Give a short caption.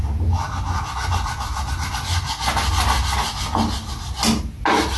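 Edge-banding tape being rubbed and pressed down by hand onto the edges of a small wooden box, with the box and tape roll knocking on the workbench several times.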